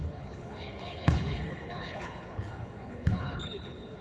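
Volleyball being struck during a rally: two sharp hits, the louder about a second in and another two seconds later, with players' and spectators' voices in a large gym.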